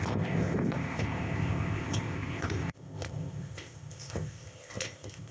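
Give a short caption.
Light metallic clicks and clinks of a wrench working the nut that holds a blender motor's cooling fan on its shaft, with the fan held still by a rag.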